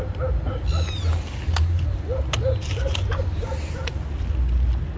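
An animal calling in a fast series of short, repeated notes, about three a second, with a few sharp clicks in between.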